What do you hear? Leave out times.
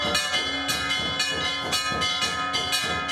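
Temple bells rung rapidly and without pause, their ringing overlapping in a dense clangour.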